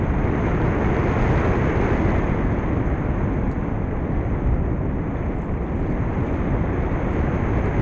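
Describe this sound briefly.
Steady rush of airflow over the onboard FPV camera's microphone on a Skysurfer RC foam plane in flight, a rough even noise with a faint constant high whine above it.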